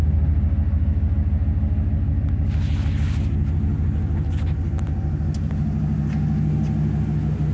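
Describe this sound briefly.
2003 Dodge Ram 1500's 5.9-litre Magnum V8 running at a steady idle.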